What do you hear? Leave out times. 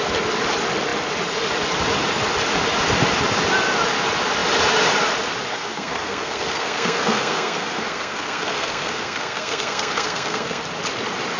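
Sea waves breaking and washing up a beach.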